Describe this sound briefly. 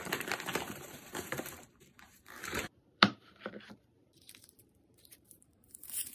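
Crinkling and rustling of a plastic sweet bag and foil-and-paper candy wrappers as wrapped chocolate bonbons are handled.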